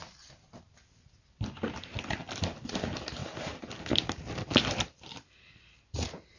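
Packing tape being torn and peeled off a cardboard shipping box: a dense ripping and crinkling for about three seconds, loudest near the end, then a short tear a second later.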